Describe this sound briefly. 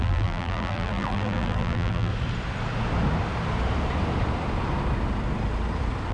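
Road traffic passing on a street: a steady, continuous rumble of cars and trucks.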